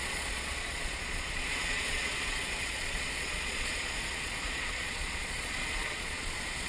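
XAircraft X650V X8 coaxial octocopter hovering at a distance, its motors and propellers giving a steady hum, with low wind rumble on the microphone.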